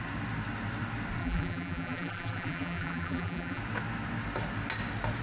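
Chopped onions sizzling in hot oil in a wok, a steady hiss with a few sharp ticks near the end.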